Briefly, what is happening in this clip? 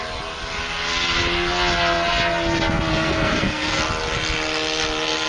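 Hangar 9 Saratoga radio-controlled model airplane flying overhead: a steady engine-and-propeller drone whose pitch wavers slightly as it moves across the sky, with gusty wind rumbling on the microphone.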